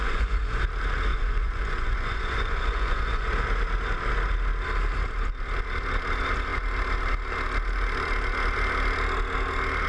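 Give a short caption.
Go-kart engine running hard at racing speed, heard close up from the kart itself.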